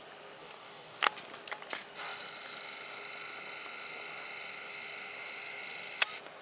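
Camera zoom motor whirring steadily for about four seconds, stopping with a sharp click near the end. A few sharp clicks come just before it starts.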